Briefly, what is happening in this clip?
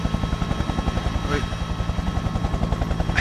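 Helicopter sound, steady rotor chop over a low engine drone, added to the broadcast by the channel rather than picked up live.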